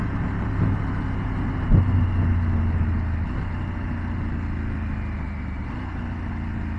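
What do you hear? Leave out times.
Triumph Tiger 900's three-cylinder engine running steadily as the motorcycle slows down, heard from on board.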